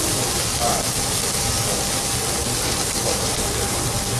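Matsusaka wagyu steak sizzling on a hot teppanyaki steel griddle: a steady frying hiss with a few small crackles.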